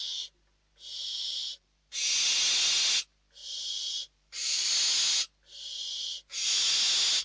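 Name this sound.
barn owl chick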